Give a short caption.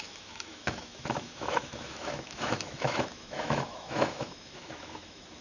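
Handling noise from a small painted mini-nuke replica turned over in the hands on a workbench.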